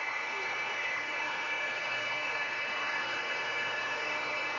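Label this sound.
belt sander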